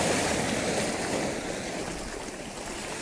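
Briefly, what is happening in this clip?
Small sea waves washing up over and draining off low rocks at the water's edge.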